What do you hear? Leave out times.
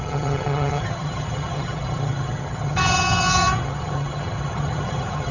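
Vehicle horn honking at a mine site.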